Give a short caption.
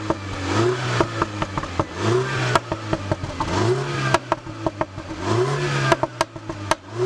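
Mini Clubman Cooper S's 2.0-litre turbocharged four-cylinder being revved while stationary.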